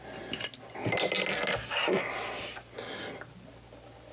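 Glass clinking as a liquor bottle is tipped against a small glass to pour a shot, with a cluster of sharp clinks about a second in and fainter handling noises after.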